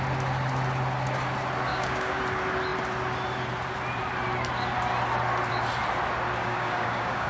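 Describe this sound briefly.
Open-air arena ambience.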